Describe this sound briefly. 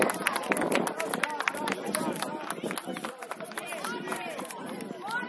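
Many voices of players and sideline spectators talking and calling out over one another outdoors, with scattered sharp clicks.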